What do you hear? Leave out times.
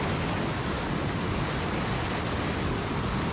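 Muddy river running through whitewater rapids: a loud, steady rush of churning water.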